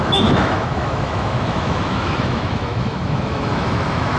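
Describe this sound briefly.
Steady road traffic noise, with several vehicles, trucks among them, swelling past.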